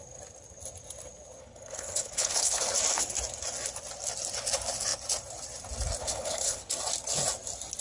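Jindo puppies' paws scrabbling and crunching on loose gravel as they wrestle. It is a dense run of small scuffs and clicks, busiest from about two seconds in.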